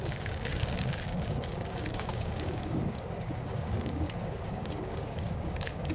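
Electric scooter riding along a forest path: a steady low rumble of the tyres rolling, with scattered clicks and rattles from the ground and the scooter.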